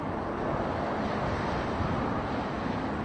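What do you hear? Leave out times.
Steady outdoor rumble and hiss with no separate knocks, tones or voices.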